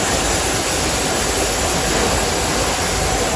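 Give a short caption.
Steady machine noise of a running bottle packaging line (unscrambler, conveyors and sleeve applicator), an even rushing din with no distinct beat or tone.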